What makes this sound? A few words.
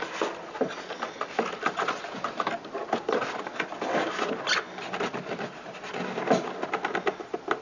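hair dryer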